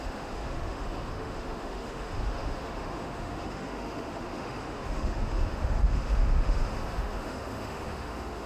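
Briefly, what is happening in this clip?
Jet airliner engines running steadily, a continuous rushing hum with several steady whining tones. Gusts of wind buffet the microphone with low rumbles.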